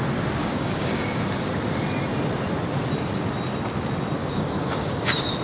Contención Island Day 82 inner west - Walking to the sounds of Contención Island Day 82 Saturday March 27th
The Poplars High Street Graham Park Road Elmfield Approach
Along the ginnel
ivy winds through a wall-top fence
a wren sings
Wall top moss
red brown and green strokes
painted on mortar lime
Pitted surfaces of the wall’s stone
signature
of the mason’s pick